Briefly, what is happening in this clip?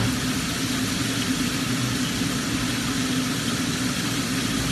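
Mackerel frying in a covered wok, a steady sizzle, under the steady hum of a kitchen range-hood exhaust fan.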